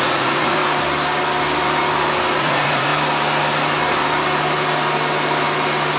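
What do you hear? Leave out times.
1993 Hoover Legacy Supreme upright vacuum cleaner running steadily, a loud motor whir with a low hum.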